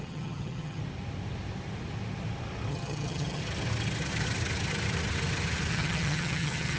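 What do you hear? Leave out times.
High-pressure water jets of a touchless car wash spraying against the car, heard from inside the cabin.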